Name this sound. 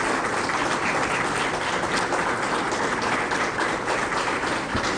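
applause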